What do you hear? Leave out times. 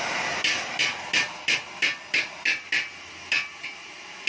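Gas welding torch hissing steadily while a baffle is welded inside a motorcycle exhaust muffler.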